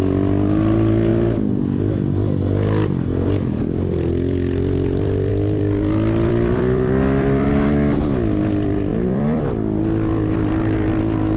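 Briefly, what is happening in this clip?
Pit bike engine running hard under riding, its pitch climbing and dropping again and again with the throttle.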